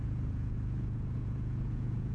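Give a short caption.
Indian Chieftain Dark Horse's Thunderstroke 116 air-cooled V-twin running steadily at cruising speed.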